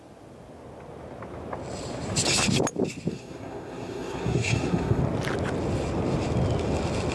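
A golf swing: the club swishes through and strikes sharply at impact about two and a half seconds in, over a steady rush of wind on the microphone.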